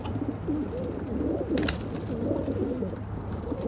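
Several racing pigeon cocks cooing, their low calls overlapping steadily, with one sharp click about two seconds in.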